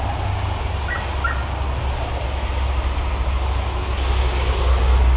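Steady low rumble and hiss of outdoor background noise, growing louder near the end, with a couple of faint short chirps a little over half a second in.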